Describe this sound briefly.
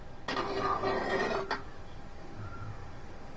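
A spoon stirring and scraping in a cooking pan, with sharp knocks against the pan.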